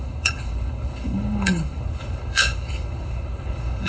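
A utensil clinking against a glass bowl as chopped mango salsa is stirred: three sharp clinks, spaced about a second and a half to two seconds apart. A short, low voice-like sound comes in between.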